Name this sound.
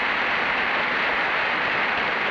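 crowd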